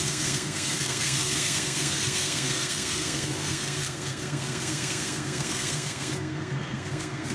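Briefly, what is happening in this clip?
A thin plastic bag rustling and crinkling as minced pork is unwrapped from it into a metal bowl.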